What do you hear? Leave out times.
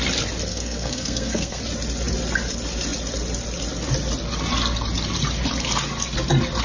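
Kitchen faucet running steadily into a stainless-steel sink while halved bell peppers are rinsed under the stream.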